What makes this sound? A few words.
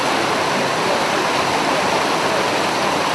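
stream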